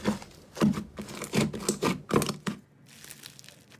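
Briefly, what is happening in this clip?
Hands pressing and kneading slime, making sticky clicks and pops.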